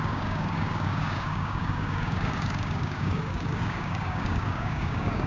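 A steady low engine drone, holding one pitch throughout.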